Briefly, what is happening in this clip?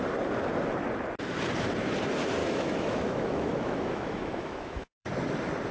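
Ocean surf washing in.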